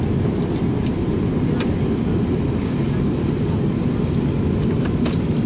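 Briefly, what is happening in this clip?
Steady low rumble of an Airbus A330-300 airliner's cabin in flight, with a few faint clicks from handling the seat-back tray table.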